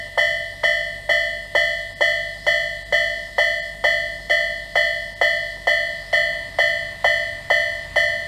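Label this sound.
level crossing alarm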